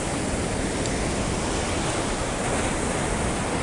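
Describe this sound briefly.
Ocean surf breaking and washing in as white water around the wader, a steady rush of noise.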